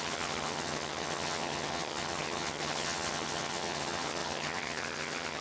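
Rough, foaming sea rushing and churning alongside a ship's hull, as a loud, unbroken wash of noise with a steady low hum underneath.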